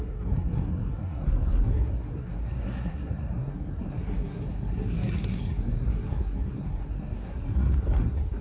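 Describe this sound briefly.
Road noise inside a moving car: a steady low rumble of engine and tyres.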